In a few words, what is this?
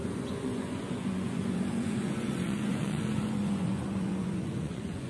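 traffic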